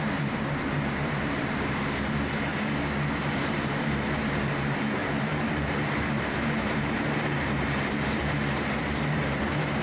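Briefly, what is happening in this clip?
Four turboprop engines of a C-130J Super Hercules running as it taxis, a loud steady propeller drone.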